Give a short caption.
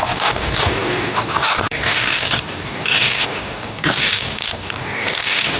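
Irregular scraping and crunching of food being handled and worked, with sharp clicks and short rasping strokes at uneven intervals.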